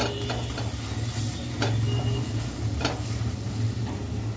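Paratha sizzling in ghee on a hot iron tawa, over a steady low hum, with a few short scrapes and taps of a metal spatula pressing it down as it roasts.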